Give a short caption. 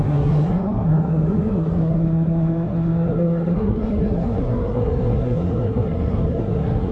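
Motorboat engine throttling up.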